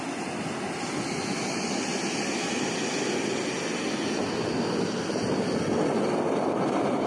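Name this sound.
ocean surf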